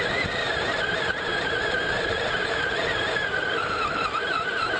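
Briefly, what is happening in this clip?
Electric motor and gear drivetrain of a Traxxas Summit RC 4x4 truck whining as it drives over sand.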